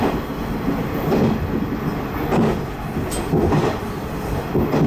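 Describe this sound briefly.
Passenger train running along the track, heard from inside the car.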